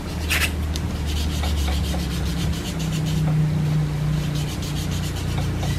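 Small round foam finger dabber scuffing and rubbing Distress Oxide ink onto cardstock, blending in a new colour. The rubbing is faint, with a few soft taps as the dabber picks up ink from the pad.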